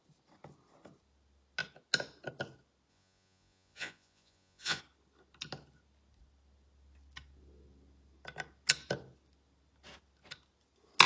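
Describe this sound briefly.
Hand tools on a cast-aluminium throttle body.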